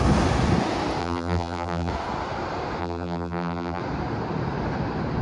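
Jet airliner's engine noise fading away just after it passes low overhead on final approach, settling into a steady distant rush. Wind buffets the microphone near the end.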